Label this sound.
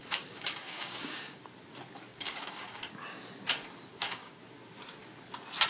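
drawer items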